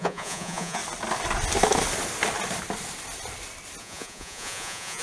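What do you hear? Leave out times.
Rubbish being rummaged through in a bin: bags and loose refuse rustling and crackling.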